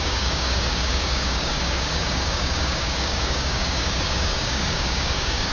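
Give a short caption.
Steady rushing noise on the flight deck of a Boeing 737 MAX 8 in the climb: airflow over the airframe with a deep, even rumble underneath.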